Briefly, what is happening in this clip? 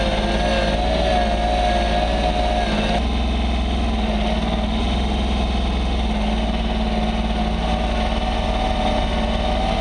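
Massey Ferguson 1020 compact tractor's three-cylinder diesel engine running steadily.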